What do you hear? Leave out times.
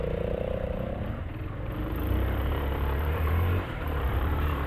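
A Yamaha Fazer 250's single-cylinder engine running at low speed while the motorcycle filters between cars in slow traffic, along with the sound of the surrounding traffic.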